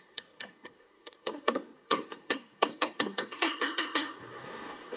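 Stand mixer's wire whisk knocking against its stainless steel mixing bowl: a few scattered clicks, then a quick run of sharp metallic taps, about five a second, each with a short ring.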